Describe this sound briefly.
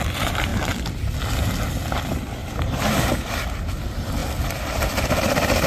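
Cloth sacks of cement powder being handled and shaken out onto a sand pile.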